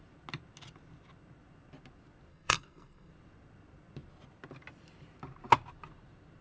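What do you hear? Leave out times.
Irregular clicks and taps from a hard Tombow MONO 100 pencil case being opened and handled and a wooden pencil being lifted out and set on a wooden table, with a few sharper clacks.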